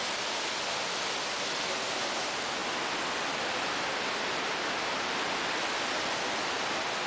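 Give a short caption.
The Iguaçu Falls' huge waterfall rushing: a loud, steady, unbroken wash of falling water that holds level throughout.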